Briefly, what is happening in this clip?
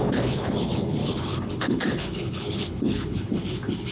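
Marker pen writing on a whiteboard: a string of short, separate strokes as a word is written out.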